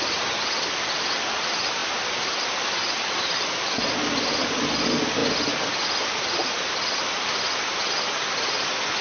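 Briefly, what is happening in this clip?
Steady rain falling on forest foliage, a continuous hiss.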